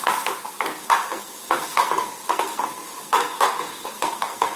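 A spoon stirring fresh citrus juice in a plastic container, knocking and clinking against its sides in a quick, irregular series of about three taps a second.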